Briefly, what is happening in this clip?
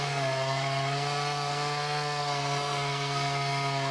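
Stihl MS362 C two-stroke chainsaw with a modified muffler, cutting through a thick log at full throttle, its pitch held steady under load.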